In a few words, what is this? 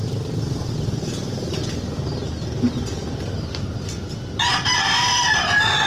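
rooster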